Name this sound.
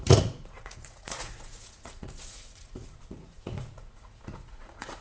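plastic wrap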